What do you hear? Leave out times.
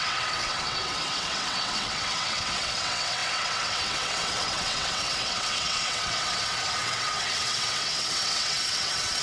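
Jet airliner engines running, with several steady high whining tones over a broad rush.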